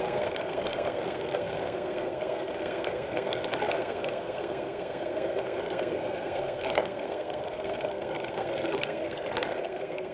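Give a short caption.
Mountain bike rolling over a rough dirt trail: steady tyre noise with the frame and parts rattling and clattering over bumps, with sharp knocks here and there.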